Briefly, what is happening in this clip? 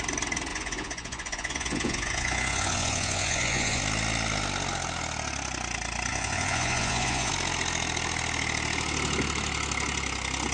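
Eicher 380 tractor's diesel engine labouring under heavy load as it hauls a loaded trailer through deep sand, front wheels lifting. The engine speed rises and falls unsteadily.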